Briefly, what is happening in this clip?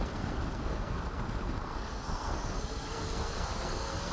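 Electric racing kart at speed: a thin motor and drive whine that rises slowly in pitch as the kart accelerates, several times, under heavy wind rush and tyre and road noise.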